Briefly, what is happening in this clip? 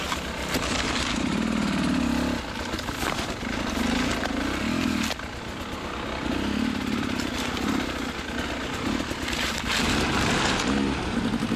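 Two-stroke enduro dirt bike engine running under way on a trail, its revs rising and falling with the throttle.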